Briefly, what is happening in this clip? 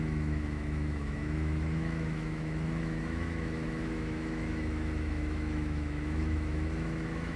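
Can-Am X3 Turbo R side-by-side's turbocharged three-cylinder engine running steadily as it drives along a dirt trail. Its note wavers slightly in pitch, with a steady high whine above it.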